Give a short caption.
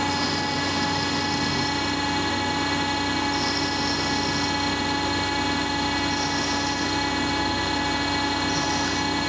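CNC tool-room lathe turning a small 6061 aluminum part dry.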